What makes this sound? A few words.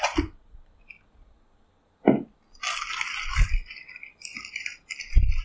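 plastic packaging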